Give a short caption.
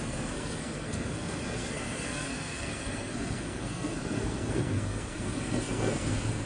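Double-stack container train's well cars rolling past at close range: a steady rumble and rattle of steel wheels on the rails.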